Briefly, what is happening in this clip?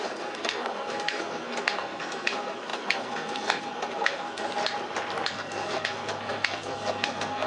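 Metal shaper running, its ram stroking back and forth in a regular rhythm with a click on each stroke over a steady whine, as it takes a fine facing cut across a hard cast steam engine cylinder's port face.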